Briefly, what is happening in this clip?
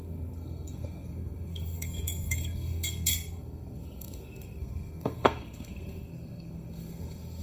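Metal teaspoon stirring in a ceramic mug, clinking quickly against the sides in two runs.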